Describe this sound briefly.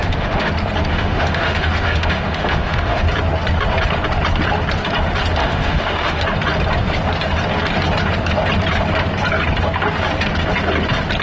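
John Deere 6930 tractor's six-cylinder diesel engine running steadily under load while pulling a cultivator.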